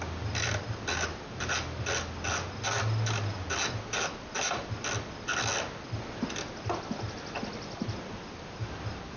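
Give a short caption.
Hand ratchet clicking as a bolt is turned: a few scattered clicks.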